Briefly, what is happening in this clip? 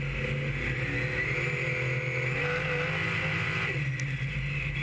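BriSCA F1 stock car's V8 engine at racing revs, heard from on board.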